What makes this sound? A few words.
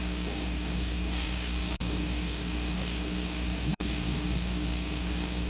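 electrical hum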